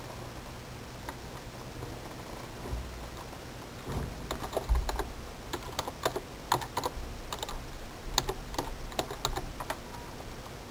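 Typing on a computer keyboard: a run of irregular keystrokes starting about four seconds in and lasting about six seconds, as a web address is typed.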